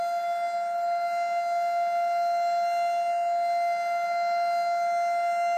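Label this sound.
warning siren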